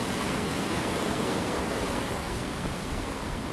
二崁村, Xiyu Township - wind and the tree
Small village, Wind
Zoom H2n MS+XY
Penghu County, Xiyu Township